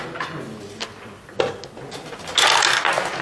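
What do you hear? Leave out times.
Backgammon checkers and dice clicking on a wooden board: a few separate clacks.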